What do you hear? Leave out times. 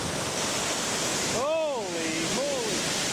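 Zipline ride.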